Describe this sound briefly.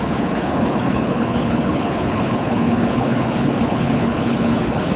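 Shinkansen bullet train pulling out of the station and gathering speed past the platform: a steady rumble with a motor whine that rises in pitch as it accelerates.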